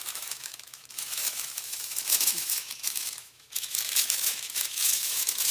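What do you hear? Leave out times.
Green parch paper (grease-proof wrapping paper) crinkling and rustling as it is folded and rolled around a paper-towel-wrapped fish.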